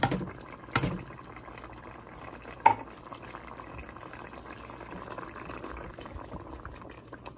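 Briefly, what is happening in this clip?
A pot of coconut-milk stew simmering and bubbling, with wet, sloshy sounds.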